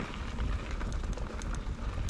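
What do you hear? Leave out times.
Mountain bike riding down a dirt trail strewn with dry leaves: wind rumbling on the microphone over steady tyre noise, with frequent sharp clicks and clatter from the bike over bumps.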